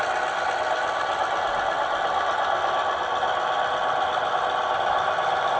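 Model diesel locomotive running slowly with its train, giving a steady mechanical drone with several steady tones in it.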